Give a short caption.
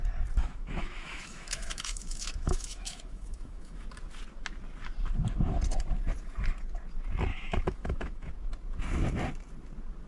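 Dry twigs and leaves crunching and snapping as they are handled to light a small kindling fire with matches: irregular bursts of sharp clicks and short scrapes.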